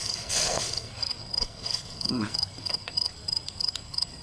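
A cricket chirping steadily in the background, a high chirp repeating about four times a second. A few sharp clicks and a brief rustle come from the magnet balls being handled on the table, the loudest click about a second in.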